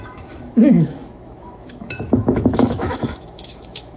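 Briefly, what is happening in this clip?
Metal tongs clinking and scraping against a large glass pickle jar as a pickle is fished out of the juice.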